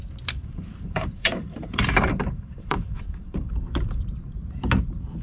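Irregular knocks, clicks and rattles of fishing gear handled against a plastic Hobie fishing kayak, a dozen or so sharp hits with a busier cluster about two seconds in, over a steady low rumble.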